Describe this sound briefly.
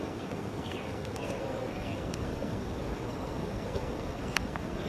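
Pileated woodpecker chiselling into a rotting stump.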